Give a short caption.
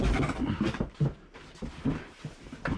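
Cardboard boxes being shifted and handled in a small space: scraping, rustling and dull thunks of cartons knocking against each other.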